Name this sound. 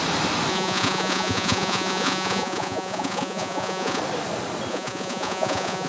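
rushing noise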